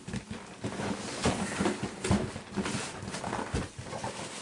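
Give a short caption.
Cardboard box being handled and its outer sleeve slid off.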